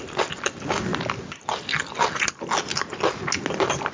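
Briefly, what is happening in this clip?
Close-miked eating: crunchy bites and steady chewing of spicy kimchi pasta and a firm yellow side dish, crisp crackles running on without a break.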